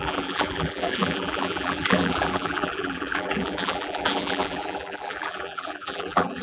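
Tractor engine running steadily with a rattling mechanical clatter, easing off a little near the end.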